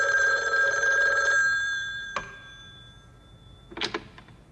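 Rotary-dial desk telephone's bell ringing once for about two seconds, then dying away. A sharp click follows, and near the end there is a brief clatter as the handset is lifted off the cradle.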